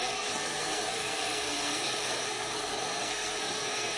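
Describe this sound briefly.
Angle grinder with a wire wheel running steadily against welded steel, brushing the finished welds clean.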